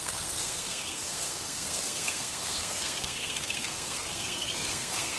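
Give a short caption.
Tall grass and brush rustling steadily as an elephant pushes through the undergrowth, with a few faint bird chirps.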